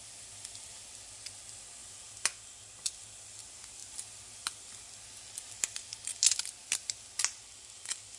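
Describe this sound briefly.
French toast frying in a nonstick pan.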